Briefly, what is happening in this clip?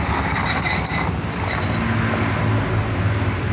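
Scraping and rubbing of a hand and tool inside a truck's rear wheel hub.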